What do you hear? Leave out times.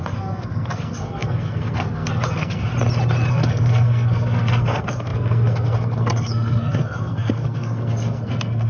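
Scattered sharp clicks, taps and light scrapes of small parts and tools being handled, over a steady low hum.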